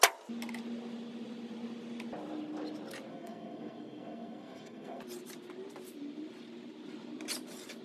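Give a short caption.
Light handling noises from a metal sheet and hand tools.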